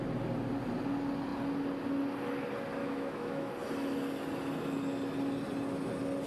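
Southern electric multiple-unit train standing at the platform, its onboard equipment giving a steady hum. A higher hiss joins about four seconds in.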